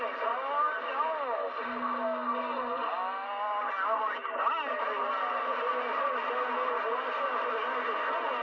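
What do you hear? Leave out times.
Galaxy DX 959 CB radio receiving a busy channel 28: garbled, overlapping voices from several stations talking over each other, with whistles and squeals mixed in, in thin band-limited radio audio.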